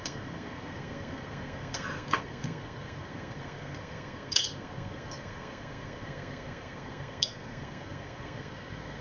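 Metal tongs clicking and tapping against a ceramic bowl and plastic colander while serving rice noodles: a handful of short separate clicks, the loudest about four and a half seconds in, over a steady low hum.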